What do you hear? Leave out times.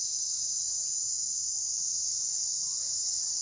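A steady, loud, high-pitched insect chorus drones without a break.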